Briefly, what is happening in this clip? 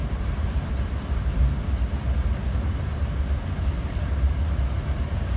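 Inside a Bombardier MultiLevel passenger car of a moving train: a steady low rumble of the car running on the rails, with a few faint scattered clicks.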